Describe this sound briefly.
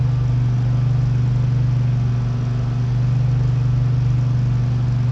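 A steady, loud, low machine hum with no change in pitch, and a few faint ticks.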